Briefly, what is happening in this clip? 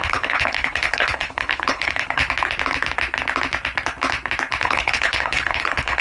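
Typing on an MCHOSE GX87 tenkeyless mechanical keyboard: a dense, steady stream of keystrokes without pause.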